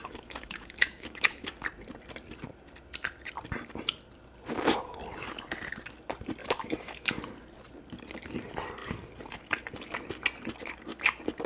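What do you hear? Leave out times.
Close-miked eating sounds of a person biting and chewing oxtail meat: many quick wet mouth clicks and smacks.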